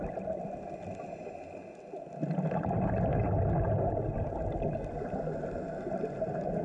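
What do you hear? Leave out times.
Scuba diver breathing through a regulator, heard underwater.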